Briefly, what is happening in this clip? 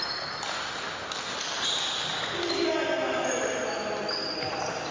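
Table tennis rallies: the ball clicks off paddles and table in quick back-and-forth exchanges, each hit ringing briefly in the hall.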